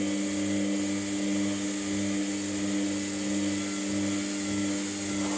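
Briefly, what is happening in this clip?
Samsung WF80 washing machine's drain pump running with a steady hum while the drum turns.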